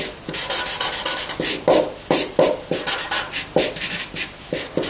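Thick chisel-tip marker drawing on paper: a quick run of short, scratchy strokes, about three a second, filling in a solid dark shape.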